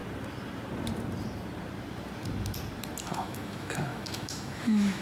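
Scattered small plastic and metal clicks from an SC fiber optic fast connector being handled and worked apart, most of them in the second half. A short voiced hum near the end.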